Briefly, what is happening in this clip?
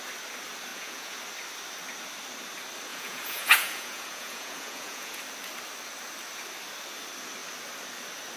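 Steady outdoor background hiss, like faint running water.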